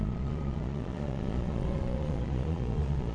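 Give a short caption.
Volvo B5TL double-decker bus's four-cylinder diesel engine heard from inside the moving bus, with road noise, its pitch sliding down and up as it changes speed.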